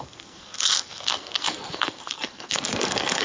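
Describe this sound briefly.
Popcorn being chewed close to the microphone: irregular, crisp crunches, mouthful after mouthful, with short quieter pauses between them.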